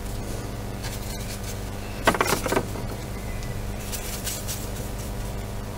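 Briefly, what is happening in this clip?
Watercolour brush scrubbing and swirling paint in the mixing well of a metal paint box.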